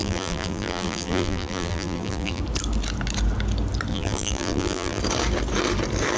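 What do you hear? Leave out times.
Ridged Lay's potato chips being bitten and chewed close to the microphone, a steady run of crisp crunches.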